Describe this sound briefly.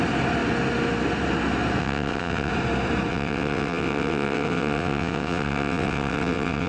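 Crawler tractor's engine running steadily under load while it pulls a rotary tiller through a flooded rice paddy.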